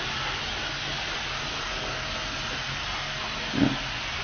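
A steady hiss, with one short low sound near the end.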